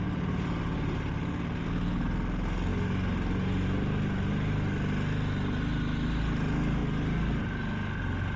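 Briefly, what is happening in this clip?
Engine of a karakat, a homemade all-terrain vehicle on low-pressure tyres, running steadily while under way.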